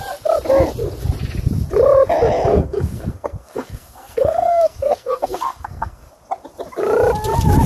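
A flock of chickens clucking and calling while they peck at scattered feed. The calls come in short groups, roughly every two to three seconds.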